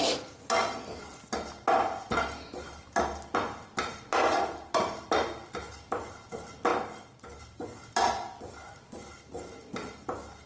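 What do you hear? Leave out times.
Steel perforated spoon stirring melon seed kernels as they roast in a frying pan.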